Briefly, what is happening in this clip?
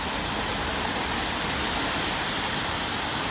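Steady outdoor rushing noise of city traffic and the swollen river's flow.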